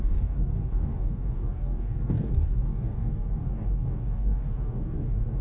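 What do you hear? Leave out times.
Steady low road and engine rumble heard from inside a moving car's cabin, with a few brief knocks scattered through it.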